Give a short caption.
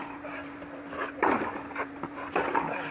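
Tennis rally on an indoor court.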